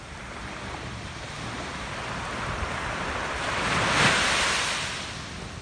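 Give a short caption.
Sea wave breaking on the beach.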